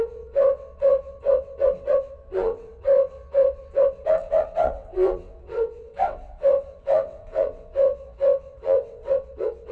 wasserorchester, pumporgel 01
H2Orchester des Mobilen Musik Museums - Instrument Pumporgel - temporärer Standort - VW Autostadt
weitere Informationen unter